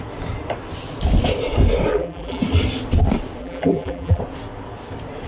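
A few dull thuds and rubbing on a carpeted floor from a person doing burpees, as feet and gloved hands come down, with hard breathing between.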